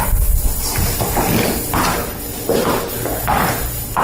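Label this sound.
footsteps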